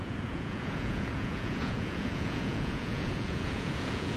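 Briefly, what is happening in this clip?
Surf breaking and washing over a rocky, pebbly shore, with wind rumbling on the microphone; a steady wash of noise.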